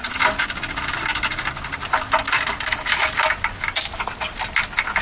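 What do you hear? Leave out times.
Irregular light metallic clicks and clinks of parts and tools being handled on a moped's rear drum brake.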